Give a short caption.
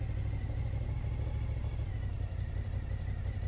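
Motorcycle engine running steadily at low speed, heard from the rider's seat.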